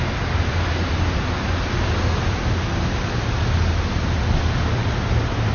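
Steady low rumble under an even hiss, with no separate events: continuous background noise.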